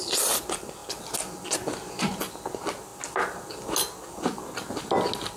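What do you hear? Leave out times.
Crunchy chewing of a mouthful of asinan Bogor, raw cabbage and other raw vegetables with peanuts, close to the microphone, with irregular crisp crunches.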